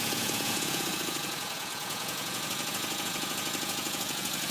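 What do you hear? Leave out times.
A few light clicks and handling noises.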